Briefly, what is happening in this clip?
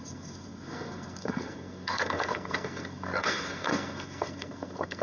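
Hard plastic pieces of a Bruder bWorld toy shed being handled and snapped into place.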